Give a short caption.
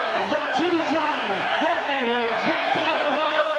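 Ring announcer's voice over the arena PA calling a fighter introduction in long, stretched, sliding syllables, over a cheering arena crowd.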